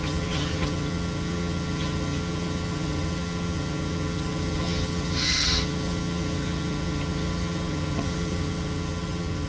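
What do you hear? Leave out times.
Steady electrical mains hum through the sound system, a buzzing drone of one low pitch with many overtones.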